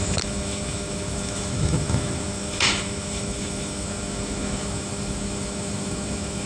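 Two sharp clicks about two and a half seconds apart, the second trailing off briefly, over a faint steady electrical hum.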